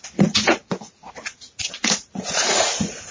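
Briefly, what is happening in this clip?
Trading cards and a cardboard box being handled: a few light knocks as cards are set down and the box is touched.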